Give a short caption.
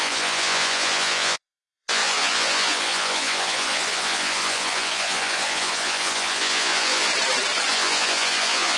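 Steady rain falling on forest trees and leaves, an even continuous hiss.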